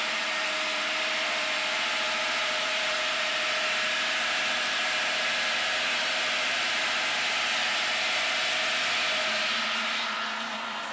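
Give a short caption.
DTJ 100 stone cutting machine sawing through a stone block under a water spray: a loud, steady grinding hiss of blade on wet stone over a motor hum.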